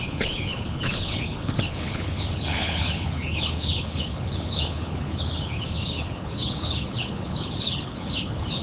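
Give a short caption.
Small birds chirping continually in quick repeated calls over a low, steady outdoor background hum.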